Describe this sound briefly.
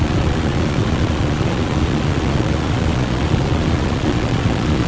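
Havasu Falls, a large waterfall, rushing steadily close up: a dense, even wash of falling water.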